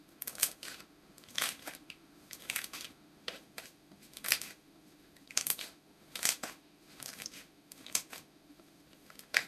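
Clear soap-and-water slime being squeezed and kneaded by hand, giving short, sharp wet pops and crackles about once a second.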